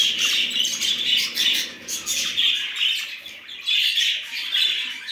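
Budgerigars chattering: many quick, overlapping high chirps, fairly faint.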